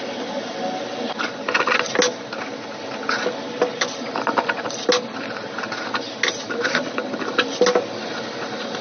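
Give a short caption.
Hand-crafting handling sounds: many irregular sharp clicks and light taps from working a hot glue gun and gluing fabric and jute braid onto a cardboard box.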